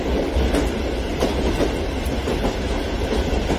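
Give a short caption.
Long electric model passenger train rolling steadily along its track, with a constant rumble and frequent light clicks of the wheels over the rail joints.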